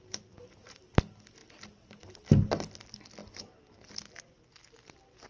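Fingers poking and pressing a slime with bows on it against a table, making small sticky clicks and crackles. One sharp click comes about a second in, and a louder thump about two and a half seconds in.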